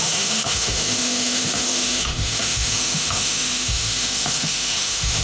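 Chopped onion and capsicum frying in butter and oil in a stainless steel kadhai: a steady sizzle, with clicks and scrapes of a metal slotted spoon stirring against the pan.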